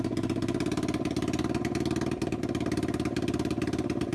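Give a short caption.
Kawasaki Ninja 500 (EX500) parallel-twin engine idling steadily while it warms up after its first start, its carburettors not yet tuned.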